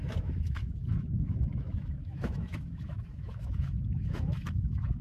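Water being bailed by hand out of a ditch, splashing repeatedly as it is thrown out, over a steady low rumble of wind on the microphone.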